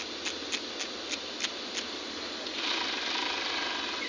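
Industrial overlock (serger) thread-tension knob clicking as it is turned, about three clicks a second, while the looper tension is tightened. Near the end the overlock runs briefly, stitching for about a second and a half.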